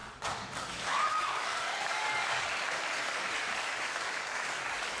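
Audience applause that starts at once and grows louder about a second in, holding steady after that, with a single shout rising above it.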